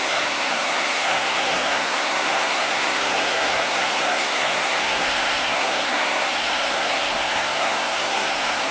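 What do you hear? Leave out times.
Shallow mountain stream rushing over flat rock ledges and small cascades.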